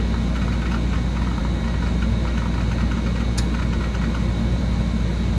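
Microscience HH-1050 MFM hard drive seeking during the Unix PC's shutdown: soft, irregular clicking of the head actuator, with one sharper click about three seconds in, over the steady low hum of the running machine.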